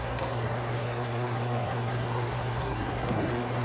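Steady background hiss with a low hum, and a faint click or two of plastic cube pieces being handled.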